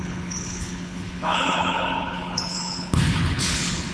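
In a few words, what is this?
ball kicks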